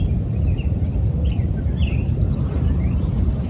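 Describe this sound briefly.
Wet aquatic weeds handled and squeezed in the hand: faint crackling, dripping and squishing.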